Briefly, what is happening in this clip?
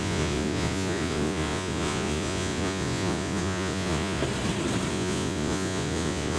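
Loaded coal train's hopper and gondola cars rolling past close by, steel wheels running steadily over the rails.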